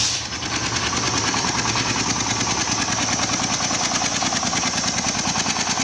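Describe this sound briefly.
Turbocharged 35 hp diesel engine of a homemade công nông farm vehicle running steadily, with a fast, even beat and a few brief dips in level.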